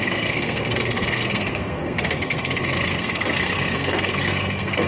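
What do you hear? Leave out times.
Mini crane's hoist motor running steadily as it winches an air-conditioner outdoor unit up on a rope.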